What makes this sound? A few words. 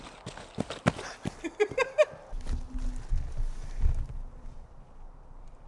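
footsteps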